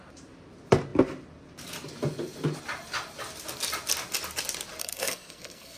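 Two sharp knocks about half a second in, then a run of crinkling, tearing and small clicks as a foil tea-bag sachet is torn open and handled over a mug on a wooden counter.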